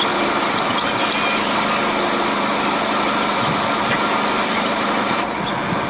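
A vehicle engine idling faintly under a steady hiss, with a few short high chirps scattered through.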